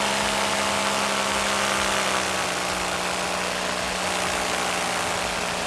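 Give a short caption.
Paramotor engine and propeller running steadily in flight, with wind rushing past.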